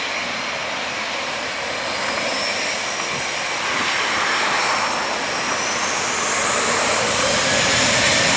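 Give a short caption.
Boeing 737-800's CFM56 turbofan engines running as the airliner rolls onto the runway.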